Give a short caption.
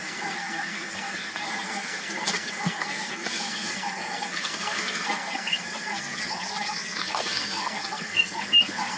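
Birds calling in the open.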